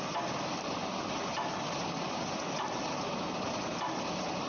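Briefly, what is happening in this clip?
Tulip muffin cup making machine running steadily: a dense, continuous mechanical clatter from its rotary turret and forming station, with frequent light knocks as the paper cups are pressed.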